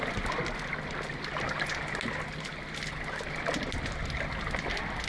Recording with composer Elias Anstasiou
Περιφέρεια Ιονίων Νήσων, Αποκεντρωμένη Διοίκηση Πε, 18 January 2022